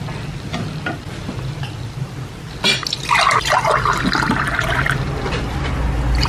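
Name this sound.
liquid pouring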